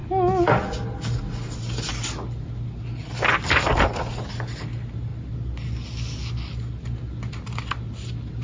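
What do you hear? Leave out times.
Hands rubbing and smoothing a freshly glued sheet of paper flat onto a planner page, a dry rustling swish repeated many times.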